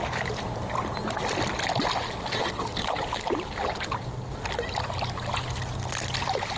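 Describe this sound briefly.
Hooked fish thrashing at the water's surface.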